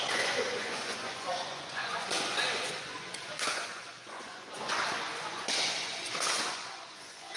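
Pickleball paddles striking a hard plastic ball in a rally: a series of sharp pops, a second or two apart, ringing in a large hall, over the chatter of players.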